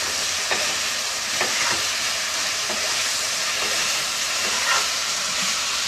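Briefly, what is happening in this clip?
Bitter melon frying in oil in a steel wok, sizzling steadily, while a metal spatula scrapes and taps against the pan.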